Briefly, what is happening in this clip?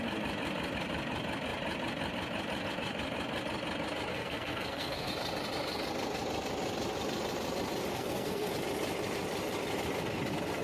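Case 580 Construction King tractor-loader's engine running at idle, steady throughout.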